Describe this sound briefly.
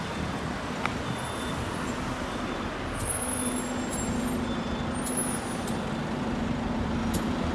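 City street traffic: motor scooters and cars passing at an intersection.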